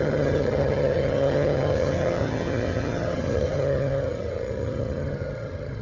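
2013 Yamaha 8 hp four-stroke outboard motor, running on a swapped-in 9.9 hp carburetor, revved up by its tiller throttle and let back down. The pitch climbs for about three seconds, holds briefly, then falls back toward idle over the next few seconds.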